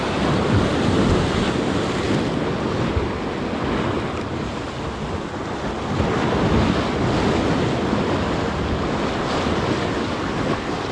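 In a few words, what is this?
ocean waves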